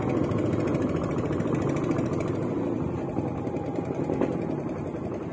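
Small motorboat engine running with a fast, hammering beat; most of the sound drops away sharply near the end.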